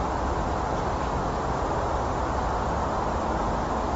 Bluebell Road, Swaythling, Southampton, UK - 012 Silence, almost